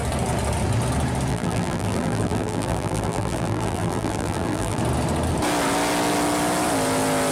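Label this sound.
car engine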